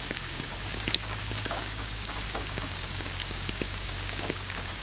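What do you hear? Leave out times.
Steady rain, with many separate drops heard as small ticks over an even hiss.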